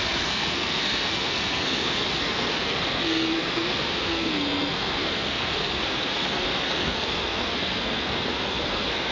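Ocean surf breaking on a rocky shore: a steady, even rush of waves.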